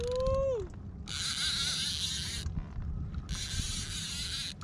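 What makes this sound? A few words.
fishing reel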